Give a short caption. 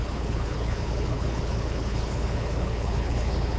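Electric motor of the powered partition between the cab and rear cabin of a Toyota Hiace Commuter VIP conversion, running steadily as the panel rises to close.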